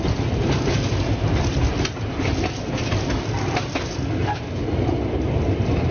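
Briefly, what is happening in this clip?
Narrow-gauge (785 mm) train running along the track: a steady rumble of wheels on rail.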